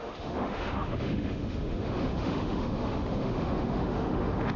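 Wind rushing over the microphone of a skier moving downhill, mixed with the steady hiss of skis sliding on groomed snow and a few sharper edge scrapes near the end.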